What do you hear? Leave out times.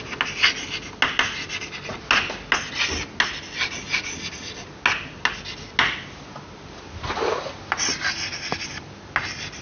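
Chalk writing on a chalkboard: short scratching strokes and frequent sharp taps as words are written out, fairly quiet.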